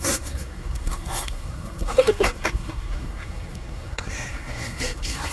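Two dogs play-wrestling, with scuffs and short dog vocal sounds, loudest about two seconds in. A steady low rumble runs underneath.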